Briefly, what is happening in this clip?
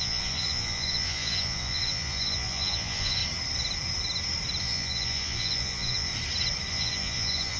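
Crickets chirping in a night-time swamp ambience.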